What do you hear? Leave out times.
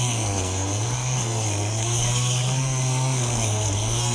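Small boat engine of a motorized outrigger bangka running steadily.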